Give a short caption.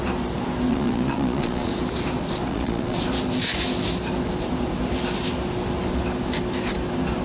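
Pen tip scratching faintly on paper in short strokes.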